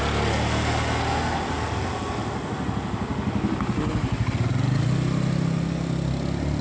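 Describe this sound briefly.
Small motorcycles and scooters riding slowly past at close range, one after another, their engines running steadily.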